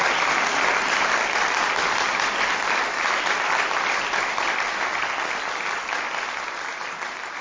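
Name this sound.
audience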